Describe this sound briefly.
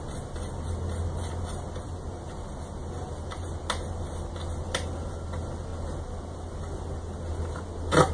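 Scattered small clicks and taps of metal hardware being handled: M3 screws, springs and wing nuts being fitted to a 3D printer's heat bed.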